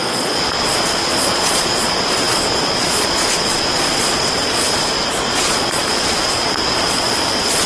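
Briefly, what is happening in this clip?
Steady high-pitched chirring of insects, like a cricket chorus.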